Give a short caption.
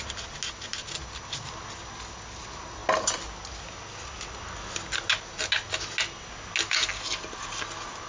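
Kitchen knife prying and scraping coconut meat away from the hard shell of a dry coconut: irregular sharp clicks and knocks of the blade against shell and meat, with pieces set down against a stainless steel pot.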